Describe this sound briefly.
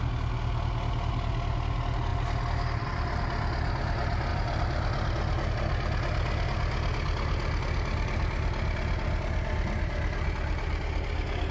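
Scania LS141 tipper truck's 14-litre V8 diesel running steadily.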